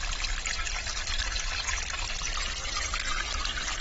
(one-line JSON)
{"title": "fourth pond, piramida, maribor - stream poema for lying trees", "date": "2014-02-03 17:32:00", "latitude": "46.57", "longitude": "15.65", "altitude": "332", "timezone": "Europe/Ljubljana"}